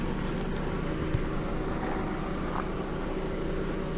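Steady high-pitched insect drone, with a low steady hum beneath it.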